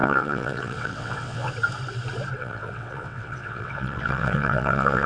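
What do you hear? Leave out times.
Underwater bubbling: a steady stream of bubbles rising, over a low steady rumble.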